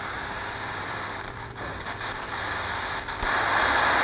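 Static hiss from the speaker of a 1991 Elektronika 23TB-307D CRT television just powered up, over a faint low hum. About three and a half seconds in there is a click and the hiss gets louder as the controls on top of the set are handled; the volume knob will not turn the sound off.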